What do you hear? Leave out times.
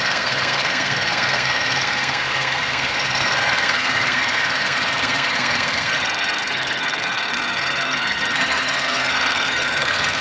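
Homemade metal lathe running, its chuck turned by a treadmill motor.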